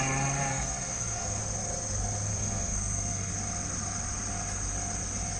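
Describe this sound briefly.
Japanese level-crossing warning alarm ringing steadily while insects chirp.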